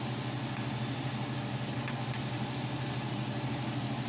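A steady low hum runs throughout, with a few faint light clicks of a serving spoon scraping a baking dish.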